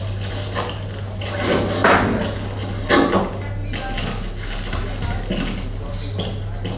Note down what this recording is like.
film screening of "the harder they come", the city, the country & me: may 21, 2011